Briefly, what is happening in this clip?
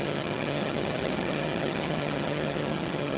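A 4x4 driving slowly along a narrow, bumpy lane: steady engine and tyre noise, with a whine that drifts up and down in pitch.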